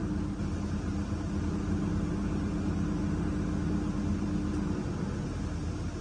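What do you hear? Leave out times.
Heavy diesel engine running at a steady idle.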